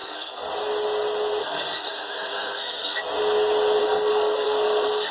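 Table saw running, its blade cutting kerfs for half-lap notches in a pine batten on a crosscut sled. A steady hum comes in twice, the second time longer and louder.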